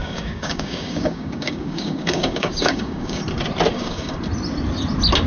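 Scattered clicks and knocks of the Saab 9-5's plastic scuttle panel trim being handled and pried loose, with the sharpest knock about five seconds in.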